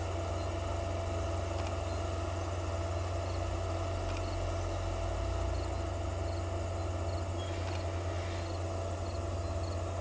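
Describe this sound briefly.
Insects chirping in a steady, regular pulse over a constant low hum.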